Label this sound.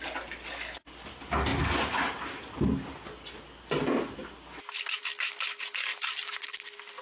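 concrete mixing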